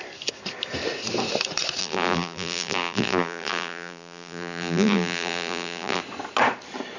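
Airsoft gearbox parts (the metal cylinder and piston assembly) being picked up and handled on a workbench: a series of irregular sharp clicks and light clatters, metal and plastic knocking together.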